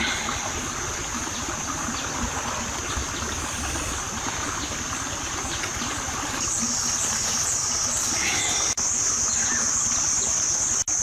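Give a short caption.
Stream water running.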